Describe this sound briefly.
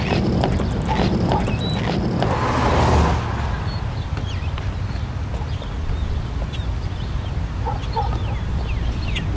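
High-heeled footsteps clicking in an even walking rhythm on a sidewalk.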